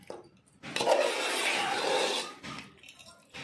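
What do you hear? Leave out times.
Steel spoon stirring and scraping against a pot as it mixes raw fish pieces with wet onion masala and spice powders, in repeated uneven strokes with short pauses between.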